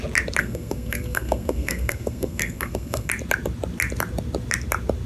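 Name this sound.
marker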